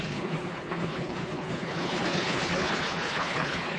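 Steady road-traffic noise heard from a moving bicycle: the low hum of cars' engines and tyres just ahead, with air rushing past.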